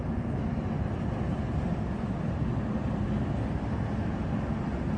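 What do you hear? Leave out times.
Diesel-electric freight locomotives rolling slowly across a steel truss railroad bridge: a steady low rumble of engines and wheels.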